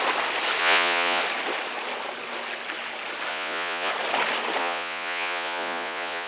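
Small sea waves washing and foaming against the rocks at the water's edge, the wash swelling about a second in and again past the middle.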